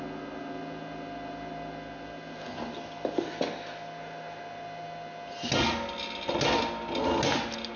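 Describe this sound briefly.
Shop press seating the top ball bearing onto a stepper motor's new shaft through a socket.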